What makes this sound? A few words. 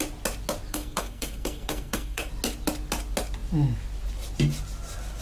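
knife chopping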